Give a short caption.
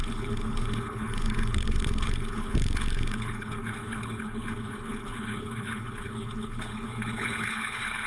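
Wind buffeting the microphone of a handlebar-mounted camera, with tyre and frame noise from a beach cruiser bicycle riding along a city street.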